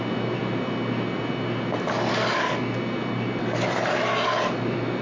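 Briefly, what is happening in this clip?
Metal spoon stirring thick plantain-and-jaggery batter in a stainless steel bowl.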